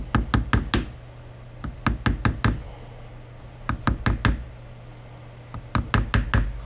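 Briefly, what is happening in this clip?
Hammer tapping a straight wood chisel to cut an inlet into a walnut grip blank held in a vise.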